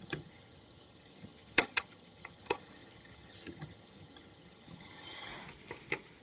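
Precision screwdriver working the tiny screws of an iPhone 5's battery-connector plate: a scattering of faint, sharp metal ticks as the tip seats and turns, with a brief soft rasp a little past halfway.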